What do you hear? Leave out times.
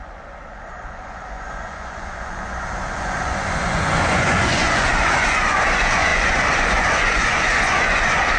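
Train of passenger coaches hauled by a Class 90 electric locomotive passing at speed.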